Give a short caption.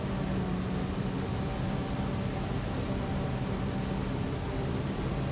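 Claas Jaguar 970 self-propelled forage harvester running under load as it chops standing corn for silage: a loud, steady drone with a constant low hum from the engine, cutterhead and blower.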